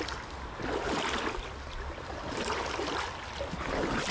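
Shallow river running over stones: a steady rush of water, with a few louder splashes now and then.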